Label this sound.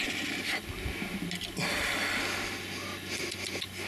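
dab rig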